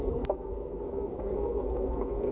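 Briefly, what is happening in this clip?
Bicycle riding with the camera on board.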